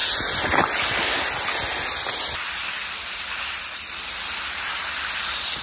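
Water jetting from a pistol-grip garden hose nozzle onto rubber boots, rinsing off mud, a steady hiss of spray. About two and a half seconds in it drops suddenly to a softer spray.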